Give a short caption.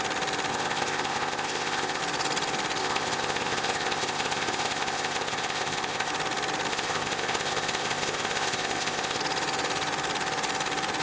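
Steady mechanical whirr with a constant high hum over even hiss, unchanging throughout.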